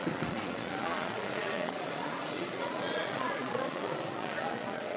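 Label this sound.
combat robot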